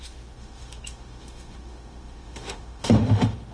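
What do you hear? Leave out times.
Kitchen handling noises at the stove: a few light, sharp clicks and taps.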